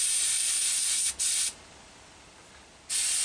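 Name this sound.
airbrush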